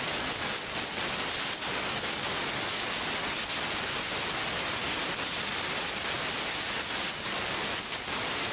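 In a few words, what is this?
hiss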